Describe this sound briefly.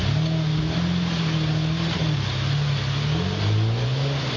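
Four-wheel-drive's engine revving under load as it drives out of a river and up a muddy bank.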